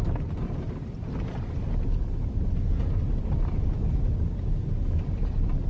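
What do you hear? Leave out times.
Steady low rumble of a car driving, heard from inside the car, with wind buffeting the microphone.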